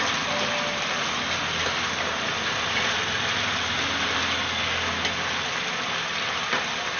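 Ground pork frying in tomato sauce in a frying pan, a steady sizzling hiss as it cooks down.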